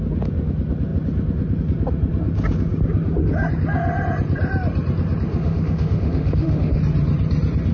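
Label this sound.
rooster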